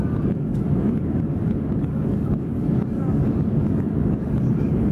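Airbus A320 cabin noise during the climb after takeoff: the engines' steady deep rumble and the rush of air along the fuselage, heard from a window seat inside the cabin.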